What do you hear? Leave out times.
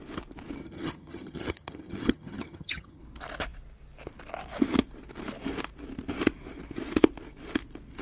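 Dry, powdery snowballs of refrozen shaved ice being bitten and chewed: a steady run of sharp, crisp crunches.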